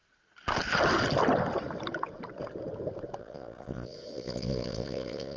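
A scuba diver's backward-roll entry off a boat's gunwale: a sudden loud splash about half a second in, then a rushing, bubbling noise of water and exhaled air bubbles heard underwater.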